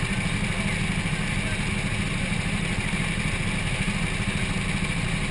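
Go-kart engine idling steadily, a low, rapid firing with no revving.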